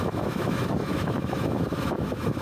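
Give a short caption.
Motorcycle running steadily at cruising speed, its engine noise mixed with wind and road rush on the phone's microphone, with a faint steady whine running through it.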